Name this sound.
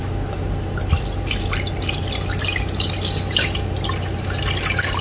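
pouring liquid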